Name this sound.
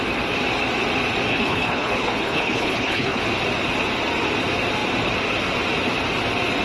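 lathe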